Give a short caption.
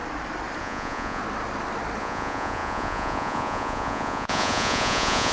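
Steady background road-traffic noise.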